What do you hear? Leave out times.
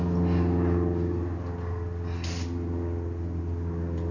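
Paint spray gun hissing steadily as paint is sprayed onto the wall, over a steady low motor hum.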